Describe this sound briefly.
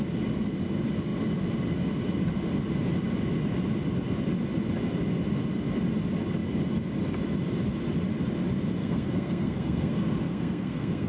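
Cabin noise inside a Boeing 737-800 taxiing on its CFM56 engines: a steady low rumble of engines and rolling wheels.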